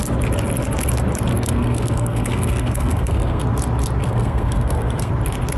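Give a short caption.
Fox squirrel gnawing and chewing a nut held in its paws.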